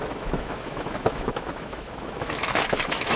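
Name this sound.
rain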